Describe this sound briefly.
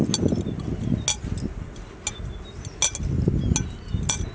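Hands mixing and squeezing wheat flour into mashed potato in a glass bowl, a dull rubbing and squelching, with bangles on the wrist clinking sharply again and again against each other and the bowl.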